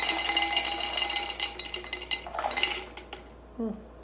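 Ice cubes poured from a plastic cup into a tall drinking glass: a rapid run of clinks with the glass ringing, thinning out and stopping a little over three seconds in.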